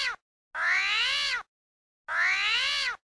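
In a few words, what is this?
animal call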